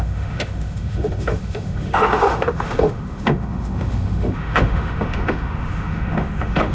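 Scattered clicks and knocks of an LED headlight bulb being twisted and pushed into the back of a Chevy Silverado's headlight housing, its locking tabs not lining up with the slots, over a steady low hum.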